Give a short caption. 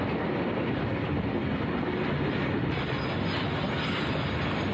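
A long train of railway wagons running along the line, a steady rumble that holds without a break.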